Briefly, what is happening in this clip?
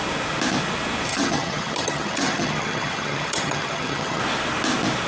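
Light, sharp clicks from a Canon EOS Kiss X6i's controls being pressed to step through its menu settings: about a dozen at uneven intervals, some in quick pairs or threes.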